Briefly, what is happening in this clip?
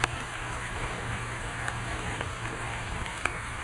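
Steady rain falling, with scattered sharp ticks of drops.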